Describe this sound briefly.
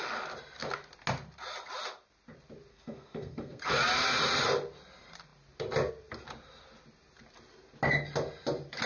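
Cordless drill-driver running in three short bursts as it backs screws out of a washing machine's lower front panel, with a few clicks of the tool and screws in between.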